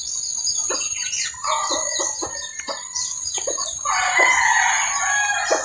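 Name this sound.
rooster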